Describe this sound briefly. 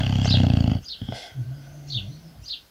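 English bulldog snoring in deep sleep.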